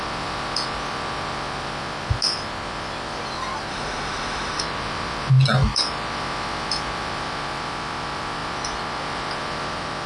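Scattered computer mouse clicks, a few seconds apart, over a faint steady hum, with one louder brief low sound about five seconds in.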